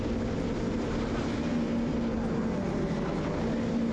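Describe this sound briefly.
Jet ski engine running steadily under way.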